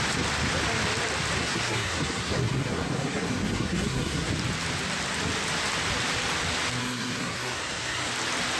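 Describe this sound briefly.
Heavy downpour of rain splashing onto muddy gravel ground and into puddles, a steady hiss of falling rain. Faint low held tones come and go underneath.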